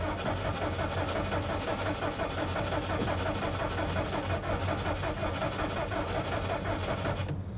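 JDM EJ20 turbo flat-four in a Subaru WRX being cranked over by its starter, heard from inside the cabin: a steady, even rhythm that never catches and stops about seven seconds in. The engine won't fire because its plugs are getting no spark.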